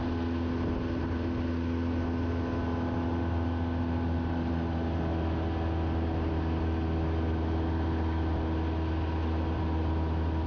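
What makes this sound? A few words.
outboard motor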